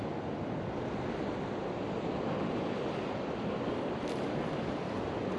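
Steady wash of ocean surf breaking on a beach, with wind buffeting the microphone.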